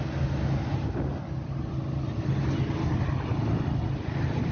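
Heavy diesel machinery engine running at a steady idle: a low, even drone with no hammering or revving.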